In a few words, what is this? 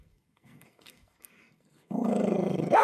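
dog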